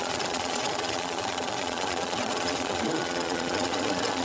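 Bernina B 335 sewing machine running steadily, stitching a line of topstitching along the edge of a fabric headband.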